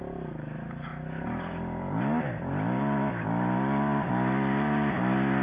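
Dirt bike engine revving under throttle, growing louder from about two seconds in, its pitch dipping briefly about once a second as the throttle is chopped and picked up again.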